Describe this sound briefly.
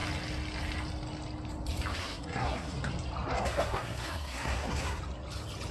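Water from a garden hose splashing into a shallow plastic kiddie pool.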